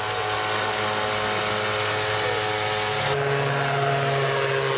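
Engine of a homemade ultralight aircraft running steadily in flight, with a change in its note about three seconds in.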